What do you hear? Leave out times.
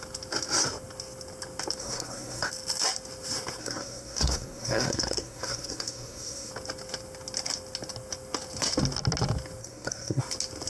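Utility knife slitting packing tape on a cardboard box, with irregular scratching, clicks and taps as the box is handled and turned.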